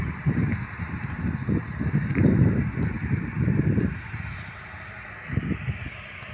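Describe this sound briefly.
Wind gusting against the microphone.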